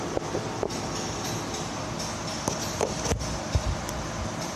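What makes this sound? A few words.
ratchet wrench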